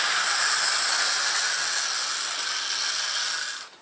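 00 gauge model train running along the track, a steady hiss of wheels and motor that stops abruptly about four seconds in as the train halts.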